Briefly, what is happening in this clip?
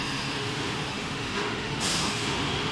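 Woodworking factory machinery running steadily.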